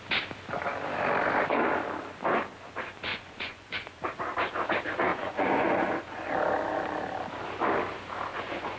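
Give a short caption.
Panting and grunting of a film gorilla, a man in a gorilla suit, in a few breathy bursts.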